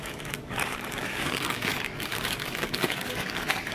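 Plastic wrapping around a pack of lumpia wrappers crinkling and crackling as it is handled and picked up.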